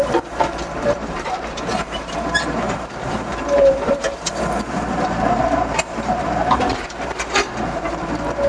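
Doosan DX55 mini excavator at work: the diesel engine runs steadily, a hydraulic whine rises and drops away in short stretches as the controls are worked, and sharp knocks and clanks from the bucket and arm come now and then.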